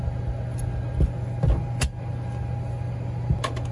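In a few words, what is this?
carburetor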